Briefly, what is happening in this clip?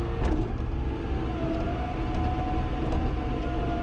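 Caterpillar D5N XL bulldozer's diesel engine running under load while the blade pushes dirt, heard from inside the cab.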